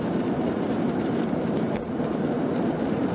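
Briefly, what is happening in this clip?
Airbus A319 jet engines at climb power heard from inside the cabin over the wing, a steady deep rush of engine noise and airflow during the climb-out after takeoff.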